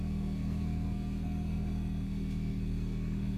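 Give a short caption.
R53 Mini Cooper S's supercharged 1.6-litre four-cylinder idling through a one-ball (single-muffler) exhaust with a steady low drone.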